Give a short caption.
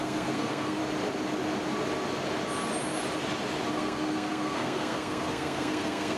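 Steady, loud drone of jet aircraft machinery, with a constant low hum running through it.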